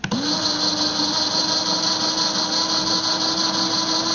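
Compact DeWalt cordless drill motor spinning up and running at a steady speed for about four seconds, then stopping. It runs forward with the chuck held by hand, so the chuck jaws close.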